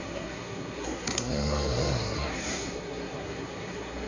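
A man's low, drawn-out "uhh" of hesitation, about a second long, just after a short mouth click.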